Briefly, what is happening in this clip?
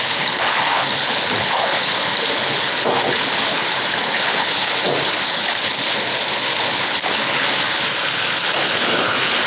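Sliced onions sizzling in oil in a nonstick frying pan, being fried until lightly golden, while a plastic spatula stirs and scrapes them. A few sharp knocks of the spatula against the pan stand out.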